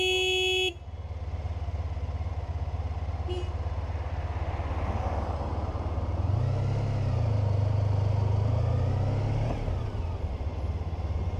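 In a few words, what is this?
motorcycle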